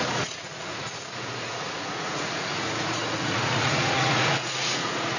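MARC bilevel commuter train standing at the platform: a steady low running hum under a dense wash of noise, with a few short hisses of air.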